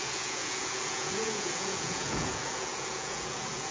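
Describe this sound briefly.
Steady rushing noise from rug-washing equipment working on a rug.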